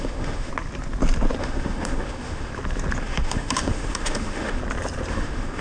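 Mountain bike rolling fast down a dirt trail: tyre and trail noise with a low rumble from wind on the camera microphone. The bike rattles and gives a few sharp clicks as it bumps over the ground.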